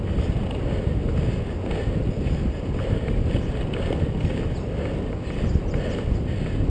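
Wind buffeting the microphone of a moving GoPro HD Hero: a steady, rough low rumble with no clear engine note.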